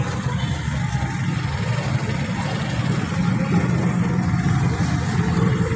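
Aluminium foil crinkling and rustling as it is pulled off and pressed by hand around meat, over a steady low mechanical hum.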